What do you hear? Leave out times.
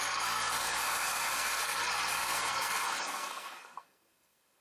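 Harbor Freight 1x30 belt sander running, its belt grinding the sprue off a cast brass rifle butt plate.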